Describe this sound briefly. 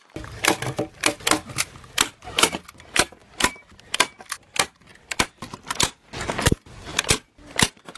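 Hand-squeezed manual staple gun driving staples through plastic sheeting and mesh into a wooden frame.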